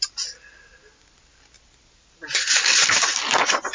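Paper page of a picture book being turned by hand, rustling and flapping for about a second and a half in the second half, after a quiet stretch.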